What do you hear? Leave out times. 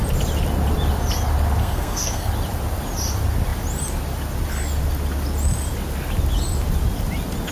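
European starlings calling: many short chirps and whistles, some sliding up or down in pitch, scattered throughout over a steady low rumble.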